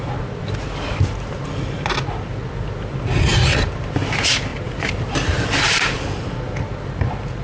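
Craft knife cutting scrapbook paper along a metal ruler on a cutting mat: a few short rasping strokes around three and a half, four and a half and five and a half seconds in, the last one longest, with a few light taps of the ruler and paper between them.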